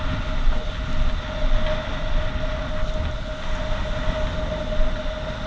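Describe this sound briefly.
Small waves washing onto the shore, with wind buffeting the microphone, over a faint steady high tone.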